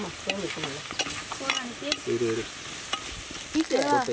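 Sliced onions and whole spices sizzling in hot gingelly (sesame) oil in a clay pot while they are stirred, with several short pitched scrapes of the utensil against the pot.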